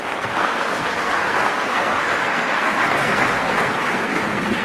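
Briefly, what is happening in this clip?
Audience applauding.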